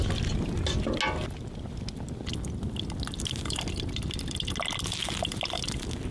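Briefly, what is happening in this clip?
Liquid sounds from a pot of chicken feet cooking over an outdoor fire, with scattered sharp clicks over a steady low rumble.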